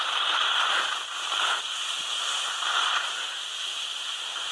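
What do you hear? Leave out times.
Skis hissing and scraping over hard-packed snow on a downhill run, swelling and fading as the skier turns.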